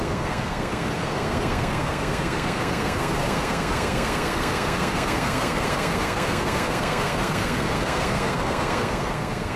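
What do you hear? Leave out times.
Wind rushing over the onboard camera's microphone on a Hobbyking Dynamic-S RC plane gliding with its motor stopped and the propeller still.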